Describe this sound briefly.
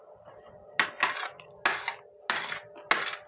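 A metal spoon scraping across a serving tray, gathering up leftover rice, in a run of over a dozen short, quick scrapes at an uneven pace.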